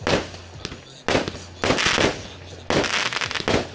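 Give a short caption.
A 100-shot, 20 mm fireworks cake firing its final shots.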